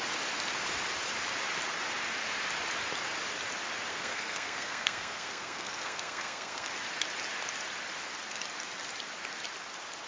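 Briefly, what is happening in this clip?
Steady rain falling, a dense hiss dotted with sharper ticks of single drops; it slowly swells and eases.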